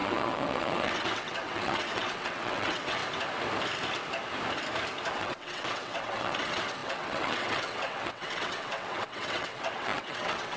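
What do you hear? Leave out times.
Automatic wire mesh welding machine, fed with line wire and cross wire from coils, running and welding.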